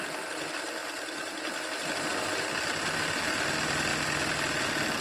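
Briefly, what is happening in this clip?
Sewing machine running fast for free-motion embroidery, satin-stitching petal shapes in thread.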